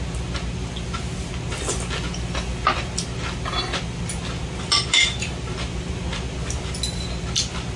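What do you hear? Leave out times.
Metal spoons and chopsticks clinking against ceramic bowls and plates while eating: a handful of sharp clinks.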